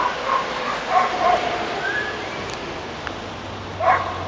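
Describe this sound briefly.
Dogs barking faintly.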